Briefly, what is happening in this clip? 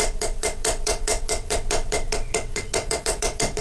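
Small hammer tapping a brass pin through the wooden scales of a straight razor against an anvil, peening the pin over to rivet the scales together.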